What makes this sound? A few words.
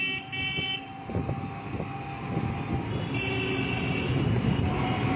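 vehicle horn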